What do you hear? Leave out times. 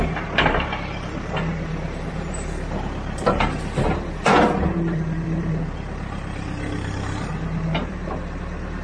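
Backhoe's diesel engine running as the hydraulic boom and bucket dig, its hum rising now and then under load.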